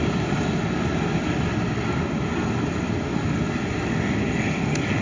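Boeing 737-400's CFM56 turbofan engines running at taxi power as the airliner rolls past close by, a steady rushing noise with faint steady tones in it.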